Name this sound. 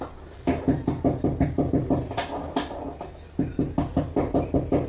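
stirring spoon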